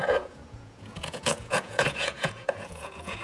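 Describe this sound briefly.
Kitchen knife slicing a green bell pepper into thin julienne strips on a wooden cutting board: a run of irregular crisp cuts, each ending in a tap of the blade on the board.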